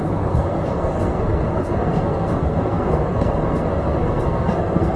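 Solder fume extractor running: a steady rushing of air with a low rumble.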